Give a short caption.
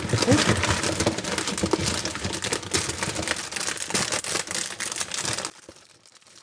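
Cookie packaging being opened: a cardboard box and the cellophane-wrapped plastic tray inside crinkling and crackling as they are handled.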